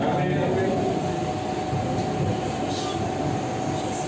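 A man's voice briefly at the start, then steady background noise with a faint, steady hum running under it.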